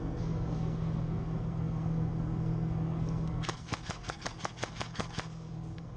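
A steady low hum, then about two-thirds of the way in a rapid string of about a dozen sharp airsoft gun shots, about seven a second, lasting under two seconds.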